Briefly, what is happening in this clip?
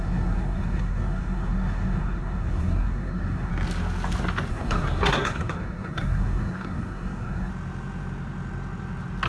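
Heavy earthmoving machine's diesel engine running steadily while it digs out mesquite roots and smooths the ground.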